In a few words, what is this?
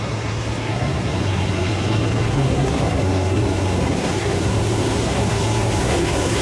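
freight train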